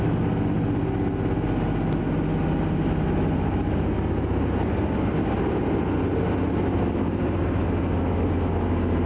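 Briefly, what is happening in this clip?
A catamaran's engines running steadily while under way, a constant low drone mixed with the rush of its churning wake.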